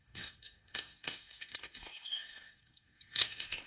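Metal hardware clicking and clinking as a golf cart coil-over shock and its ratchet-strap compressor are handled and pulled apart: a few sharp clicks, then jangling rattles with a light metallic ring about two seconds in and again near the end.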